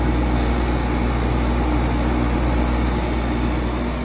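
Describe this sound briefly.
Hisense portable air conditioner running: a steady low compressor hum over the even rush of its fan, the compressor now starting and running on a newly replaced capacitor.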